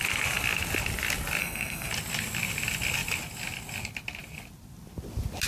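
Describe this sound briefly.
Bachmann model steam locomotive running along plastic track.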